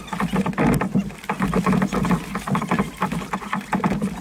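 Kayak paddles dipping and splashing in river water, with quick, irregular splashes and knocks as two paddlers stroke together in a tandem kayak.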